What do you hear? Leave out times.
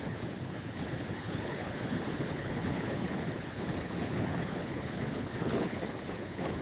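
Steady wind rushing over the microphone of a Suzuki motor scooter riding at speed on the open road, with the scooter's engine and tyre noise underneath.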